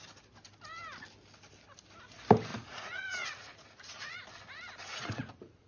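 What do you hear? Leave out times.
Young kitten mewing, about four high, thin cries that rise and fall in pitch.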